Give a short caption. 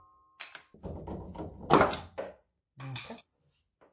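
Tools at work on a tight suspension knuckle bolt. Two short bursts come first.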